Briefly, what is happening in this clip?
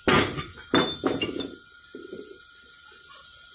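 Steel motorcycle crankshaft parts (crank halves, crankpin and connecting rod) clinking and knocking against each other and against metal tools as they are handled and fitted by hand. There are about a dozen sharp, irregular metal clinks over a faint steady whine.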